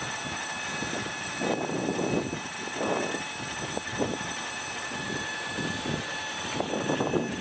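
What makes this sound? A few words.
truck machinery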